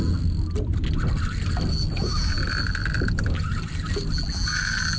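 Fishing boat's engine running with a steady low hum, alongside a thin, steady high-pitched whine and a few faint clicks.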